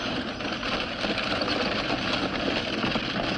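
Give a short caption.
Horse-drawn carriage approaching: hooves clopping and wheels rolling over the street, growing louder as it nears.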